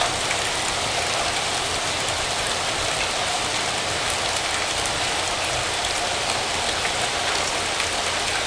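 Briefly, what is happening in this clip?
Steady rain falling: an even hiss with faint scattered ticks of drops.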